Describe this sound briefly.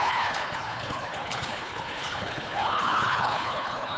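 Basketball game sounds in a large, echoing hall: a ball dribbling and short sneaker squeaks on the hardwood court under a constant din of voices.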